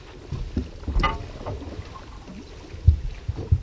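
Several dull knocks and thumps on a fishing boat's deck and hull as the anglers move about and handle their gear, over a low rumble of wind on the microphone. One thump comes a little over a second in, and three more come close together near the end.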